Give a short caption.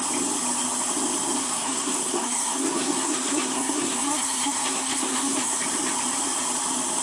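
Bathroom sink faucet running steadily with an even hiss.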